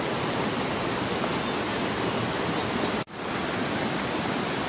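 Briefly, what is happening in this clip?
River rapids and a waterfall.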